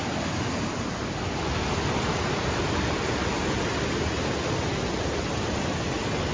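Whitewater rapids of a waterfall river rushing over rocks: a steady, unbroken roar of churning water.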